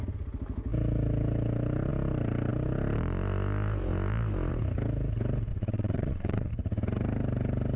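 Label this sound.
motorcycle engine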